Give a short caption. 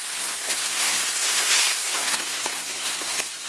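Clear cellophane wrap crinkling steadily as it is gathered and twisted together by hand.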